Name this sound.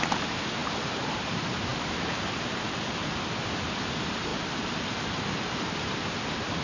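river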